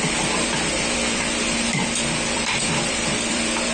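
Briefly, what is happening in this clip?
Spoons clicking against a plastic bowl and plate while eating.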